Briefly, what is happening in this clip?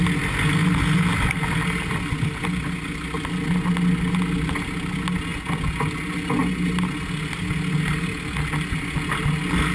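Land Rover Defender 90's engine running steadily at low speed as it drives through shallow river water and out onto a stony riverbed, picked up by a GoPro mounted low on the body.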